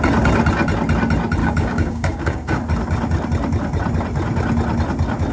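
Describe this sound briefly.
Hydraulic hammer on a Cat 385C excavator breaking ground in rapid, evenly spaced blows, with the excavator's engine running underneath.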